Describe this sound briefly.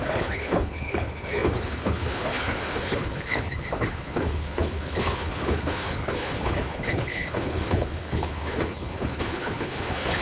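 Coal hopper cars rolling past at close range over an open-deck steel viaduct: wheels clacking over the joints of jointed rail, with a heavy rumble that swells and fades. Short high wheel squeals sound now and then.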